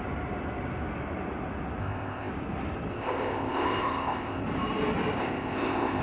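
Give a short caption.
ICE high-speed train rolling slowly along the platform tracks.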